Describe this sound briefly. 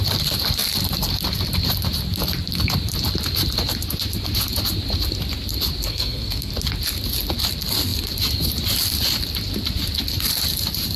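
A stray cat eating wet cat food from a paper plate.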